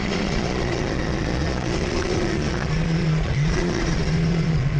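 Rally car engine heard from inside the cabin, running hard on a special stage over tyre and road noise. Its note drops in a couple of steps with a short rise about four seconds in.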